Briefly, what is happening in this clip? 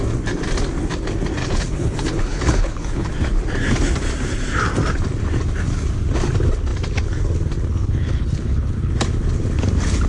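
Dirt bike engine running as the bike is ridden over a rough, rutted trail, with frequent knocks and scrapes from the ground and brush.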